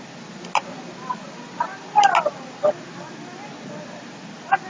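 A few faint computer-mouse clicks over near-silent room tone: one about a second in, a small cluster a little past halfway, and one near the end.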